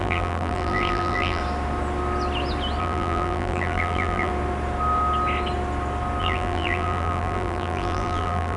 Sound effects > Other mechanisms, engines, machines
A Spring Day With Machinery and Birds In A Residential Neighborhood-001
This is part 1 of a 3 part field recording taken one spring day in the neighborhood. This first half features an outdoor machine of some sort when they working on the sewage lines and trees.
noise, road-work, outdoor-work, machine, outdoor-machinery, machinery, machine-noise, machines